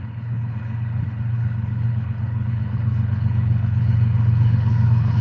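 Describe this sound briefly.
Diesel engines of three Union Pacific locomotives (a GE C45ACCTE, an EMD SD70ACE and a GE C45AH) heading an empty coal train, a steady low drone growing louder as the train approaches.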